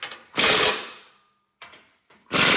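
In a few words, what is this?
impact wrench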